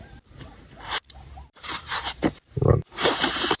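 Mostly near silence, with faint, brief rustles and scrapes of hands handling a leather sandal sole and its leather tie, starting about a second in and coming more often near the end.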